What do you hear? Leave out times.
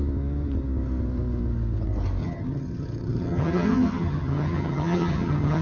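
Ski-Doo Freeride snowmobile's 850 turbo two-stroke twin running hard under load, its pitch wavering rapidly up and down as the throttle is worked.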